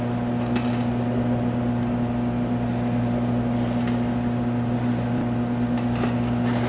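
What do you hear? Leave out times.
Steady low electrical hum from the running vibration-test equipment, unchanged while the sine sweep climbs, with a few faint clicks.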